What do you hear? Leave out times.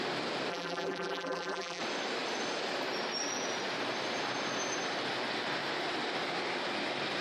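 A steady, even hiss throughout.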